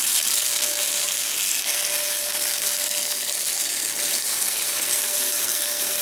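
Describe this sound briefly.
MIG/MAG welding arc on steel, running with a steady buzzing crackle, over a faint steady tone.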